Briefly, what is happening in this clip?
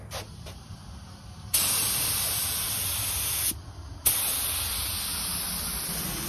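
Gravity-feed spray gun on a compressed-air hose spraying epoxy primer in a series of trigger pulls.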